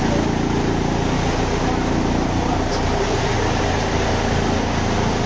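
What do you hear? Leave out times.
Eicher tractor's diesel engine running under load, driving a PTO chaff cutter that is chopping green fodder: a steady mechanical running with a constant hum.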